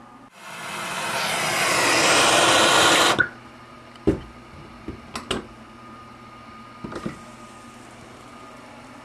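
Hydrogen-oxygen torch flame hissing and growing louder for about three seconds, then cutting off with a sharp pop. A few light metallic knocks and clinks follow as the red-hot nickel ball is gripped with pliers.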